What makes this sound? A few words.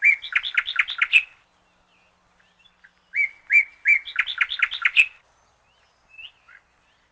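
bird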